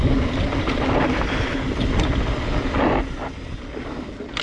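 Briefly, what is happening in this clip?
Wind buffeting a chest-mounted action camera while a mountain bike rolls fast down a dirt trail, knobby tyres on dirt with a steady hum and a few sharp rattles over bumps.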